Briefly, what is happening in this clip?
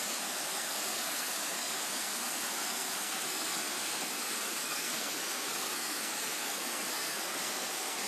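Rocky stream rushing and splashing over smooth boulders in small cascades: a steady, even rush of water without a deep rumble.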